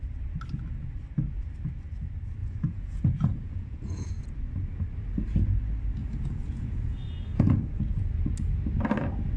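Scattered metal clicks and knocks as an EGR valve, its exhaust pipe, bolts and a socket extension are handled and fitted together by hand, with the sharpest knock about seven and a half seconds in and a short scrape just after. A steady low rumble runs underneath.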